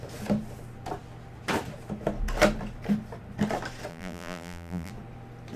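Hands handling and opening a cardboard trading-card box: irregular light rustles, taps and clicks of the flaps and packaging.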